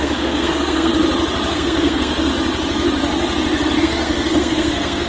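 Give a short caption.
Engine of a water pump running steadily, a constant drone with a fast even pulse, as it draws the pond dry through a suction pipe.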